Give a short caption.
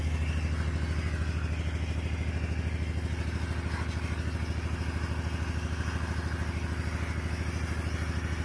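Sandblasting a steel cement tanker: the steady hiss of the abrasive blast over the continuous drone of the air compressor's engine.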